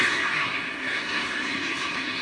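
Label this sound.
TV soundtrack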